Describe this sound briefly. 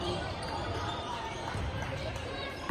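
Voices of spectators and players during a basketball game.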